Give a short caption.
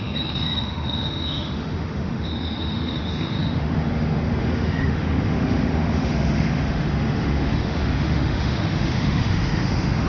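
Steady road traffic noise from passing cars and motorcycles.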